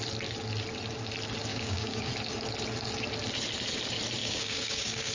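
Cornmeal-dredged whiting fillets frying in hot oil in a pan: a steady sizzle that grows louder and brighter a little under three and a half seconds in. A faint steady hum runs underneath.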